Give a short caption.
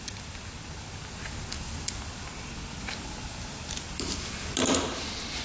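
Small metal carburetor parts and tools being handled.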